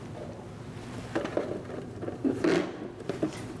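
A few light knocks and scuffs of a cardboard shipping box being handled on a lab bench, with a quiet room background.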